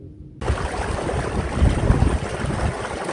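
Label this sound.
stream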